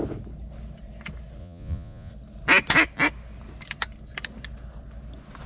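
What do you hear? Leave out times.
Duck quacks: a few short quacks.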